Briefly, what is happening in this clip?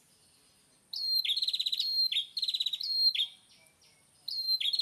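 A male and female prenjak kepala merah (red-headed prenjak, a small rufous-crowned warbler) calling together.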